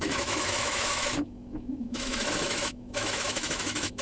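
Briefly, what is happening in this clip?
A carrot being grated on a metal box grater.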